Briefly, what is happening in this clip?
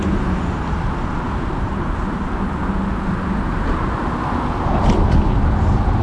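Wind rushing over the microphone of a camera on a moving bicycle, a steady low rumble of noise while riding along a paved path, with a few light clicks.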